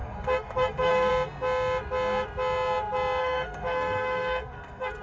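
A single car horn honking again and again, starting about half a second in: two quick toots, then a run of longer blasts of about half a second each, and a few short toots near the end. It is celebratory New Year honking.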